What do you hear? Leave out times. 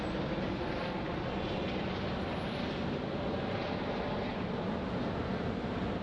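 Long freight train of loaded steel-coil wagons rolling across an elevated rail viaduct: a loud, steady rumble and clatter of wheels on rails.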